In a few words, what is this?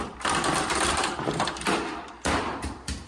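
handling noise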